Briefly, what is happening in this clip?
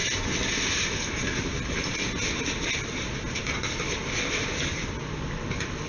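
Soft rustling and scratching of a long lace-front wig being pulled onto and adjusted on a styrofoam mannequin head by hand.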